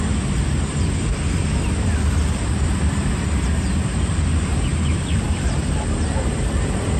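Outdoor ambience: a steady low rumble with a few faint bird chirps about halfway through.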